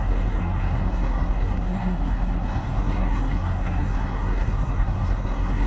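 Steady low engine and road rumble inside a moving vehicle's cab, with a faint regular ticking about three times a second.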